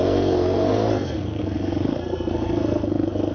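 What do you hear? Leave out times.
Romet CRS 125 dirt bike's 125 cc single-cylinder four-stroke engine running under way off-road, rising and falling in pitch as it is revved through the throttle and gears.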